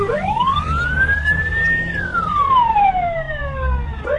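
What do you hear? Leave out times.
Police siren wailing: a pitch that rises, briefly holds.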